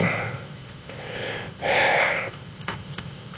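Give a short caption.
Plastic press-and-turn child-resistant cap on a small tincture bottle being worked by hand without coming open.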